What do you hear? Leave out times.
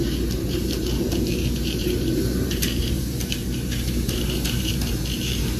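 OO gauge model locomotive running with a GWR Iron Mink van: a steady motor hum with wheels clicking over the track.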